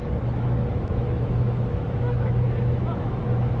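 A steady low motor hum under a broad rush of noise, with a faint steady higher tone. It cuts in and out abruptly.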